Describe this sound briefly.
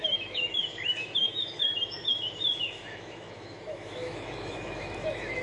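Small birds chirping in quick twittering bursts over a steady background hiss.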